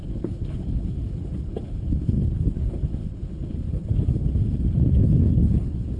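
Wind buffeting the camera microphone: a low, uneven noise that swells and fades, with a few faint clicks.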